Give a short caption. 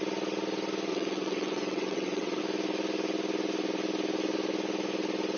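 Engine-driven homemade log table saw running steadily while a mahogany slab is fed through the blade.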